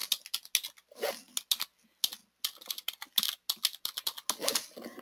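Typing on a computer keyboard: a quick run of keystrokes with a few short pauses between words.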